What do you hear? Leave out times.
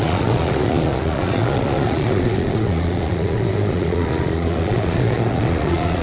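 A field of dirt late model race cars with Chevrolet 604 crate V8 engines racing around the oval, a steady loud engine din as the cars pass close by the stands.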